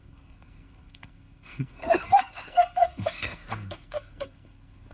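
A woman laughing in a run of short giggles, starting about two seconds in and trailing off about two seconds later.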